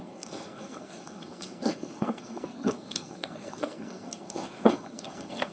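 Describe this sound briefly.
Close-up eating sounds: chewing and lip smacks, with irregular sharp clicks of a spoon and fork against bowls and plates.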